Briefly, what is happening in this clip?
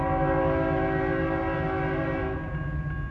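Approaching BNSF freight locomotive's air horn sounding for the crossing.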